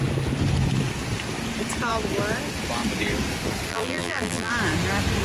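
Jet ski engines running as the personal watercraft speed off across the water, a steady low hum that is loudest at the start and swells again near the end. Wind buffets the microphone throughout.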